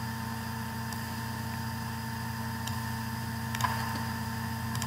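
Steady low electrical hum, with a few faint mouse clicks scattered through it, the clearest a little before four seconds in.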